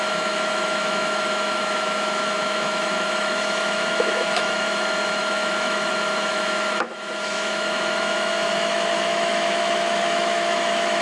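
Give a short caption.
Steady whine of a small electric motor.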